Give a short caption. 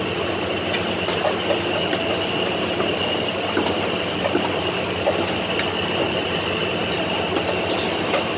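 Plastic scoop knocking and scraping against a large aluminium pot as rice is stirred: scattered sharp clicks.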